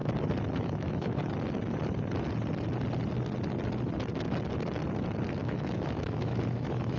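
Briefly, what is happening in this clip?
KTM 1290 Super Adventure's V-twin engine running at a steady cruise, mixed with heavy wind rush across the microphone.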